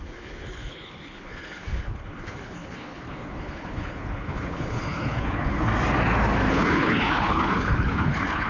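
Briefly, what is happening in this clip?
A car overtaking the bicycle.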